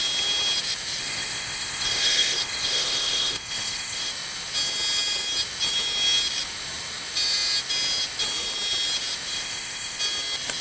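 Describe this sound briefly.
Milling cutter machining a block of aluminium on a milling machine with a rotary table.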